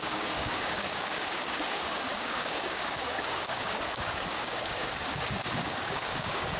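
Grassland burn-off fire burning: a steady rushing noise sprinkled with many small crackles and pops.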